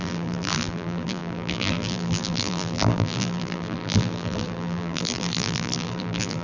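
Scissors snipping through the wrappers of trading-card packs, with the wrappers crinkling as the packs are handled: a scatter of sharp, irregular snips and rustles.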